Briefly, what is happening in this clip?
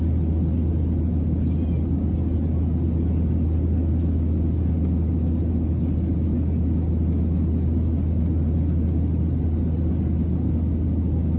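Steady cabin drone of a Boeing 737-800 in its climb, heard from inside the cabin: the engines' deep hum mixed with the rush of air past the fuselage, even and unbroken.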